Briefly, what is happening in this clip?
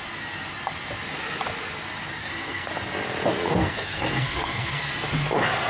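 LEGO Power Functions motor running steadily through the Technic Mobile Crane MK II's gearing to extend the telescopic boom: a steady whirr with a faint thin whine.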